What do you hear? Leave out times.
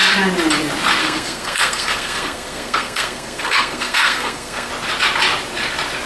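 Irregular knocks, clicks and clatter of objects being handled and rummaged through in a box on a table.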